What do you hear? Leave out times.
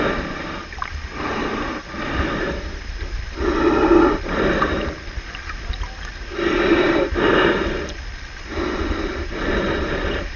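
A swimmer's slow, heavy breathing heard underwater.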